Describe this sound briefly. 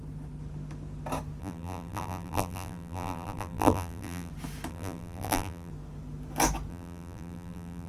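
A hand gouge paring down small wooden cleats glued across the cracks inside a cello top.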